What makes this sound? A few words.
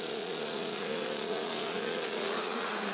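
SUV engine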